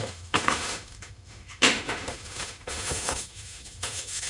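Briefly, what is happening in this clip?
Unpacking noise: plastic wrapping crinkling and rustling and cardboard packaging being handled, with scattered sharp knocks.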